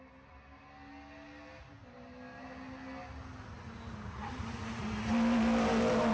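A Peugeot 205 rally car drives flat out along a forest stage. Its engine note grows from a distance as it approaches, with a short break about one and a half seconds in, like a gear change. It is loudest as the car passes close by near the end.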